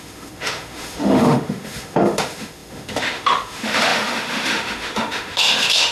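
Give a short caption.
Kitchen clatter: scattered clinks and knocks of a bowl, dishes and cutlery on a counter.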